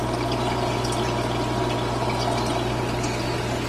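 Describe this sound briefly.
Reef aquarium's water circulation: a steady trickle of moving water with small drips and splashes, over a low steady hum.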